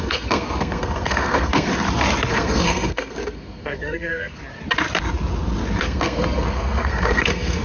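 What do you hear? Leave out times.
Skateboard on asphalt and a concrete curb: wheels rolling, metal trucks grinding along the curb edge on 5-0 grind attempts, and repeated sharp clacks of the board striking the ground.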